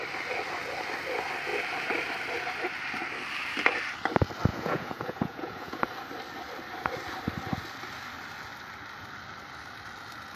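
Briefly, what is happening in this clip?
Onions and ginger-garlic paste sizzling in a kadhai, being fried for a curry masala, with a metal slotted spoon scraping and tapping against the pan as it is stirred.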